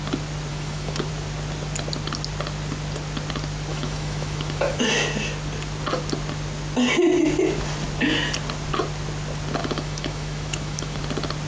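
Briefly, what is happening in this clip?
Cat chattering while it stares out through window blinds: scattered soft jaw clicks.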